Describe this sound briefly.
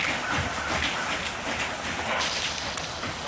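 Muffled hoofbeats of a horse moving on soft indoor-arena footing, over a steady background hiss, with a few isolated sharp ticks.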